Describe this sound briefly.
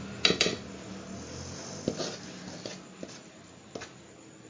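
Metal spatula scraping and knocking against a steel pan and plate as thick, hot Mysore pak mixture is tipped out and scraped into the plate: a handful of separate sharp clinks.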